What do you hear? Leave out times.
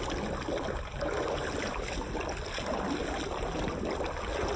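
Hand-pushed rotary paddy weeder churning through flooded rice-field mud, its toothed rollers splashing and sloshing water in irregular surges with each push.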